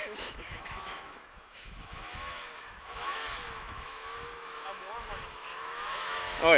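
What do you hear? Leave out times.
Snowmobile engine revving as the sled pulls away and is ridden across the snow, its pitch rising and falling over and over.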